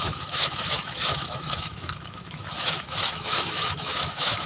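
A small engine running steadily at idle, with light sharp clicks about twice a second over it.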